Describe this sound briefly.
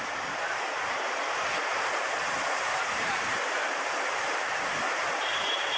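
Steady loud hiss of compressed air escaping at the air brake hose connections between a WDM-3A diesel locomotive and a passenger coach while the hoses are being coupled.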